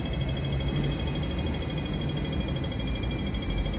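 Steady city-street background at night: a low rumble and an even hiss, with several constant high-pitched pulsing tones over them. No single event stands out.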